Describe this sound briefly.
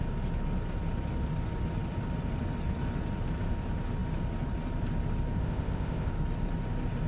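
Pickup truck running at low speed, heard from inside its cab: a steady low engine and road rumble, with a thin steady high tone over it.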